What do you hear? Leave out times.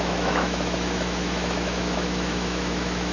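Steady low hum with a few faint, short scrapes of a small carving knife shaving a bar of Ivory soap.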